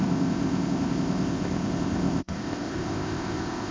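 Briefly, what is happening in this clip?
Concrete pump truck's diesel engine running steadily, with a regular low pulsing underneath.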